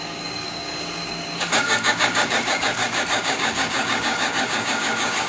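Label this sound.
drill press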